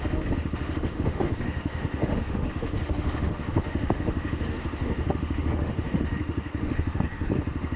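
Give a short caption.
Dirt bike engine running steadily at low revs while the bike jolts down a rough dirt trail, with frequent knocks and rattles from the bike and the handheld phone.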